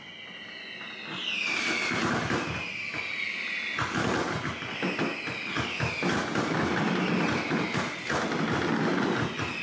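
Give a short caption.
Fireworks going off.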